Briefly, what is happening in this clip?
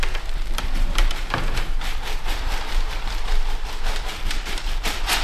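Akadama, a granular clay bonsai soil, pouring from a bonsai scoop into a large bonsai pot.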